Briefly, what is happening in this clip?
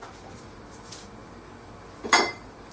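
Kitchen handling noises.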